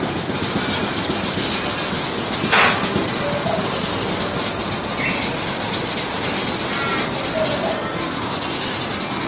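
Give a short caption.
Hand sanding of a plastic headlight lens with a lubricated abrasive pad from a headlight restoration kit: steady back-and-forth rubbing.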